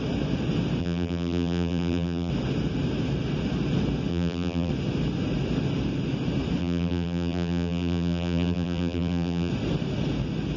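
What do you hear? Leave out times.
Steady cabin noise of a jet airliner in flight: an even, low rush of airflow and engine sound heard from inside the cabin.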